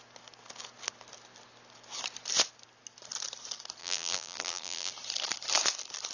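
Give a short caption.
Glossy plastic and paper wrappers of firecracker packs crinkling and rustling as they are handled.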